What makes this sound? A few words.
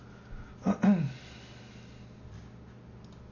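voice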